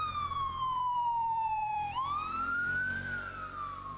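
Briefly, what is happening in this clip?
Police motorcycle siren wailing.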